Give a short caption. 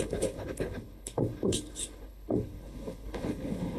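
Knife and fork cutting a cooked stuffed fillet on a wooden board: soft scraping and rubbing, with several sharp clicks of the metal cutlery against the board.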